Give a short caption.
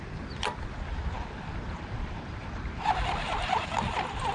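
Spinning rod cast and retrieve.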